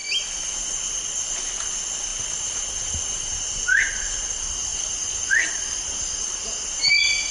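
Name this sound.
animal calls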